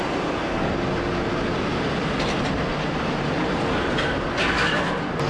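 Diesel being pumped from a farm bulk tank through a nozzle into a combine's fuel tank: a steady rushing noise, with a low hum joining near the end.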